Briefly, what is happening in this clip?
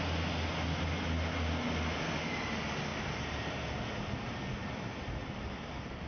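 Class 156 Super Sprinter diesel multiple unit pulling out, its underfloor diesel engines giving a low steady drone under the rumble of the wheels on the rails.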